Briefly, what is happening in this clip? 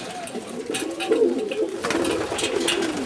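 A flock of Macedonian Donek pigeons cooing together, many overlapping coos without a break, with scattered clicks among them.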